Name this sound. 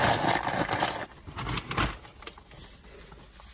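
paper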